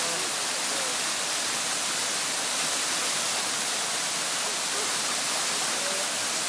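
Creek water rushing over rocks, a steady loud rush that does not change.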